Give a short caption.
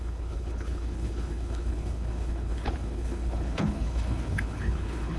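Sliding side door of a VW T6 Transporter Kombi van.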